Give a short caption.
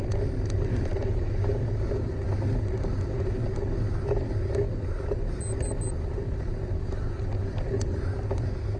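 Mountain bike being ridden at race pace: a steady low rumble from the tyres on the ground and wind on the microphone.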